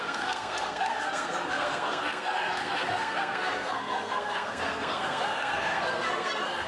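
A studio audience laughing, steady and sustained, from a large crowd.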